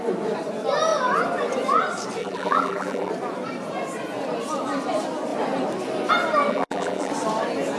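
Indistinct chatter of several visitors talking in a large, echoing gallery hall, with one voice rising and falling more clearly about half a second in. The sound cuts out for an instant near the end.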